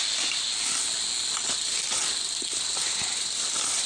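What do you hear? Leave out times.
Food sizzling in hot oil in a cooking pan: a steady high hiss with frequent small pops and crackles scattered through it.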